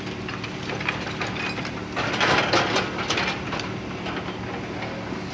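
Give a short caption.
Tracked excavator's diesel engine running steadily as its demolition grab tears at a building, with scattered knocks of falling debris.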